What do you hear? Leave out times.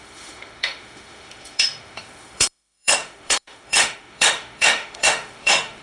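Blacksmith's hand hammer striking hot iron on an anvil while forging a nail: a few light scattered taps.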